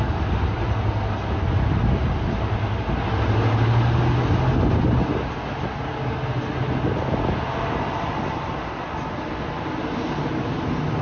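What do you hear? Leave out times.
Class 55 Deltic locomotive's Napier Deltic two-stroke engines running with a steady note over the train's wheels on the rails, heard through an open carriage window.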